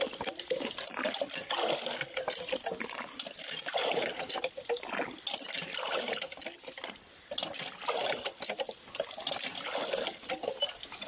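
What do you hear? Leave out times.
Cows drinking from a concrete water trough: irregular slurping and sloshing of water.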